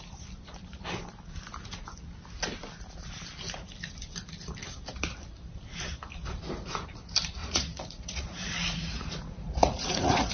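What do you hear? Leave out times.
A beagle and a lop-eared rabbit chewing fresh leafy greens.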